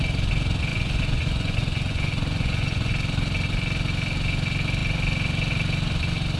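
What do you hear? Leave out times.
1967 BSA B40 WD's single-cylinder four-stroke engine running at a steady pace, with no clear revving up or down.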